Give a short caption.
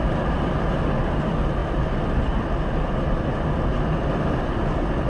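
Steady road noise inside a car cabin at about 90–100 km/h: tyre roar and engine drone, heard through the dashcam's microphone, with no change in pitch or level.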